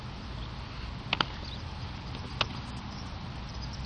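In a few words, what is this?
slap kick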